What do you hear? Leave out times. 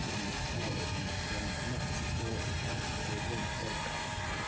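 Parrot Bebop 2 quadcopter's motors and propellers humming steadily in flight, a constant multi-tone whine, with gusty wind rumbling on the microphone.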